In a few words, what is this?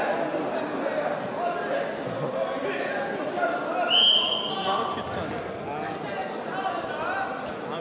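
whistle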